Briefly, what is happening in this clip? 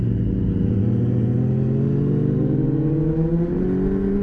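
A naked motorcycle's engine running under the rider, its pitch climbing and dropping several times as the throttle is opened and closed through the bends.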